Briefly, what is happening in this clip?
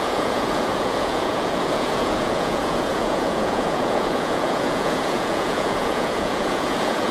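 Ocean surf: a steady wash of breaking waves.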